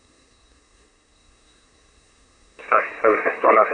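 Dead silence on the intercom audio for nearly three seconds, then a voice comes in over the aircraft radio near the end, thin and narrow-sounding.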